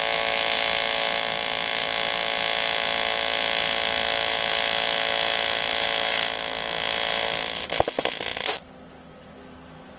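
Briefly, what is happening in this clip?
AC TIG welding arc from an Everlast PowerTig 250EX on aluminium.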